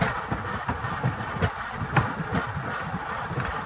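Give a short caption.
Rail bike's wheels rolling along the rails: a steady rumble and rattle with many irregular clicks and knocks.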